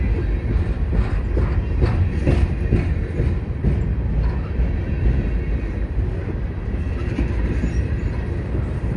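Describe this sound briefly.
Freight train of aluminum coal hopper cars rolling past close by: a steady rumble of steel wheels on the rails, with scattered clicks and clacks as the wheels pass over the rail.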